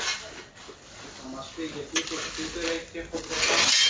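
Workshop handling noise: metal tools and parts clinking and clattering, with a louder hissing rustle near the end.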